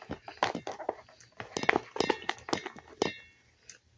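Fork clicking, tapping and scraping against a plastic takeout container, a quick run of sharp clicks and clinks that stops about three seconds in.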